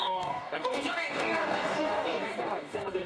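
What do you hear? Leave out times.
Voices talking and calling over one another, with crowd chatter behind them.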